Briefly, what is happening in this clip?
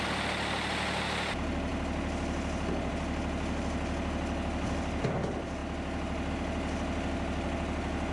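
Wood-Mizer LT40 Wide band sawmill running at full throttle while its band blade cuts through a white oak log.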